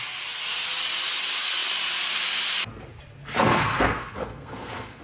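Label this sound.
angle grinder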